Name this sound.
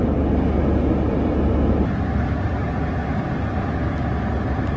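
car interior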